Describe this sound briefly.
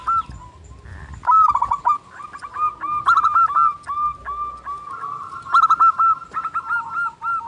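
Zebra dove (perkutut) cooing.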